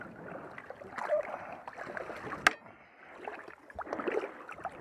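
Water splashing and sloshing in uneven bursts as a hooked blue shark thrashes at the side of the boat. A single sharp knock comes about two and a half seconds in.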